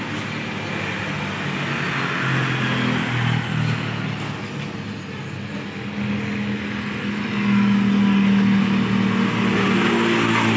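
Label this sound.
vehicle engine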